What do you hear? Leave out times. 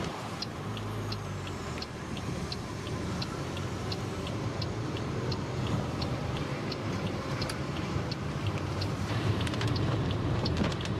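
Car cabin noise while driving on a wet road in the rain: a steady rumble of engine and tyres with hiss from the wet tarmac.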